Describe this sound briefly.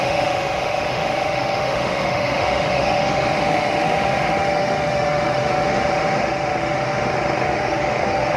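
Excavator-mounted hydraulic vibratory pile hammer running, vibrating a steel sheet pile into the ground, with the excavator's engine running.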